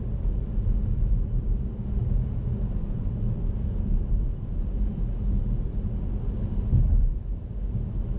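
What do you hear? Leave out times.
The V6 diesel of an Audi A7 3.0 TDI, heard from inside the cabin while driving on a wet road: a steady low rumble of engine and tyres.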